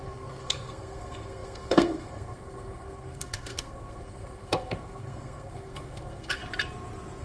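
Scattered clicks and light knocks of a disassembled computer power supply's metal housing and parts being handled, the loudest knock about two seconds in, over a faint steady hum.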